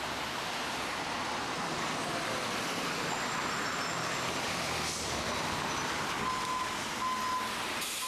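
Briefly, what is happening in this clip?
City street traffic.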